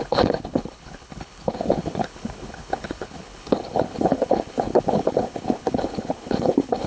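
Irregular clicking and scraping of a new screw being turned into the metal mount bracket of a trolling motor, with a few sharper ticks along the way.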